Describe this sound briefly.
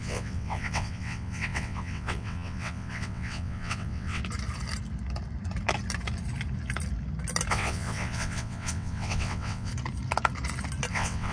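Raccoons crunching dry cat food and clinking against a stainless steel bowl: many small irregular clicks and crunches, over a steady low hum.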